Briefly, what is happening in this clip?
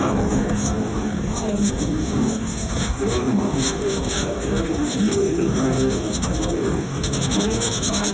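Colored pencil scratching faintly on paper in many short, quick shading strokes.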